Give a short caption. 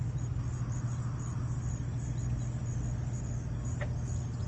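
Steady low hum of a car running and driving, engine and road noise.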